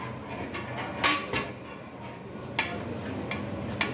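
Metal ladle striking and scraping against a large aluminium biryani pot (daig): a few sharp, ringing clinks over a steady low background noise.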